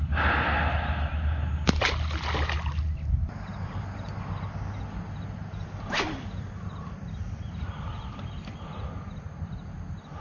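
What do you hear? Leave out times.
Outdoor ambience with handling noises.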